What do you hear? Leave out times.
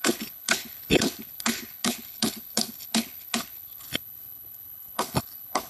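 Knife chopping lemongrass stalks on a thick wooden chopping block.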